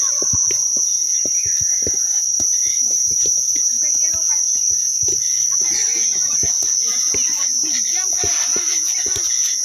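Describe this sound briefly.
Outdoor ambience on an open grass field: a steady high-pitched hum throughout.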